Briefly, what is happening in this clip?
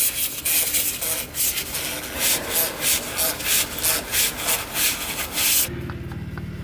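Oil filter housing being screwed back on and tightened under the car, a fast run of rasping, scraping strokes.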